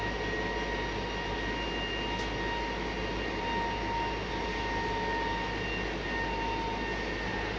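Self-loading platform truck's machinery running steadily, a constant low hum with a high whine over it that fades out near the end.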